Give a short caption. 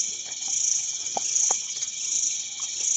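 Night insect chorus.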